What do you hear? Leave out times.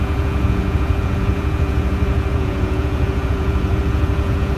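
Diesel engine of a truck-mounted concrete pump running steadily to drive the boom as it unfolds.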